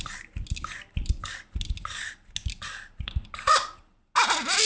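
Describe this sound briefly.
Hands unscrewing the threaded metal sections of a lightsaber hilt, a run of small irregular clicks and scrapes as the parts turn.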